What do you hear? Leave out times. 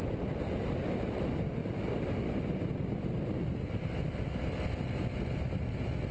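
Paramotor engine and propeller running in flight.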